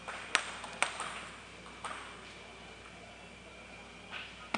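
Table tennis ball clicking against table and paddle: several sharp, irregularly spaced taps, most in the first two seconds and a quick pair near the end, each with a short hall echo.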